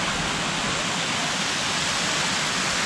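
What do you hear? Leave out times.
Water spilling over a small concrete check dam and rushing down its stepped spillway: a steady rush of falling water.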